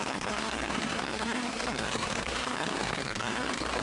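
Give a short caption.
In-car sound of an MK Indy R track car at speed: a steady rush of wind over the microphone with the car's Kawasaki ZX-10R inline-four motorcycle engine running underneath.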